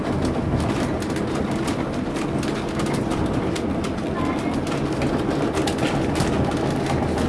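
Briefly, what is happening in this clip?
A narrow-gauge passenger train rolling along the track: a steady rumble and hum with irregular clicks and knocks from the wheels over the rails.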